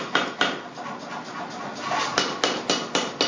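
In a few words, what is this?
power hammer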